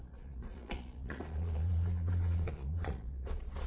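Cardboard shipping box being opened by hand: the flaps are pulled back with a few sharp cardboard clicks and scrapes, over a low rumble from about a second in as the box is handled on the table.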